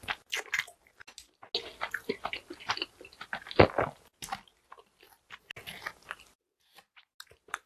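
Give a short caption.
Close-miked chewing and crunching of pepperoni pan pizza with a crispy crust, in bursts broken by short pauses.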